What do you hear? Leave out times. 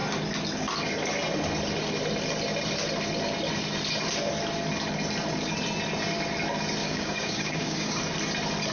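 Nocino (walnut liqueur) being poured through a filter, running and trickling steadily, with a few short knocks along the way.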